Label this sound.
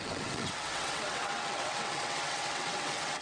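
packaging machine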